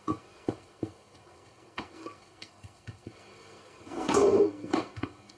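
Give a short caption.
Wooden spoon pressing and scraping buttered biscuit crumbs into a glass dish, with repeated short knocks of the spoon on the crumbs and glass.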